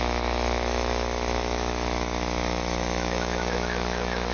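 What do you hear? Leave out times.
Steady electrical mains hum and buzz from the sound system, with a thin steady high whine above it and faint voices in the background.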